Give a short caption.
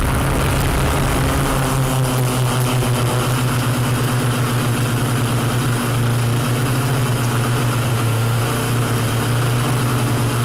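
Yuneec Typhoon Q500 quadcopter's electric motors and propellers whining loudly in flight, heard from the drone's own camera.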